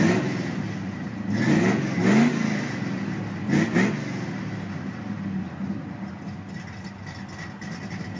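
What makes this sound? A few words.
car engine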